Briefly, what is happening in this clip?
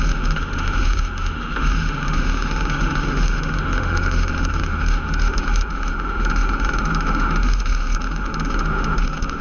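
Honda NT700V Deauville's V-twin engine running under way, heard on board, its note slowly rising and falling with the throttle, over a steady low rush of wind.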